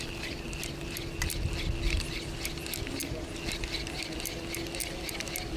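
Spinning reel being cranked to retrieve a jig: a gear whirr with a scatter of sharp clicks.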